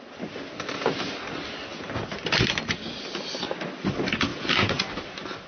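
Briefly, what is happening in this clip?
Clicks and knocks of a domestic fridge-freezer door in a motorhome being pulled open.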